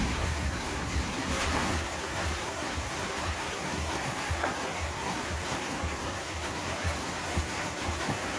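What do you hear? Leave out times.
A cleaver chopping eggplant on a plastic cutting board, many soft irregular taps, over a steady rushing noise.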